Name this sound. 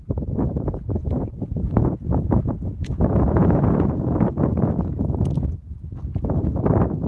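brush rustling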